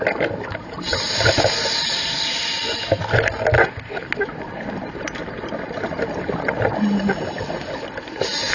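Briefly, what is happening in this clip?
A scuba diver breathing underwater through a regulator.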